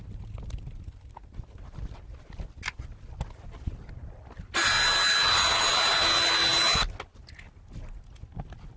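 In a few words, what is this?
drill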